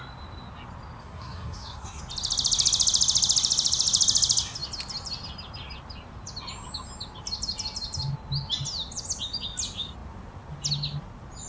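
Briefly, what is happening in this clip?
Small songbirds calling.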